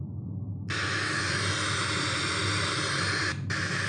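Loud static hiss from the speaker system as an RCA plug makes contact with its front-left audio input. It starts abruptly about a second in, drops out briefly and comes back near the end as the plug's contact breaks and remakes. A low hum runs underneath.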